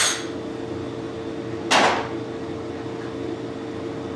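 Compressed-air blow gun hissing: a blast ends just after the start, and one short blast follows about two seconds in, clearing aluminium chips from around the end mill. Under it the milling machine runs with a steady hum.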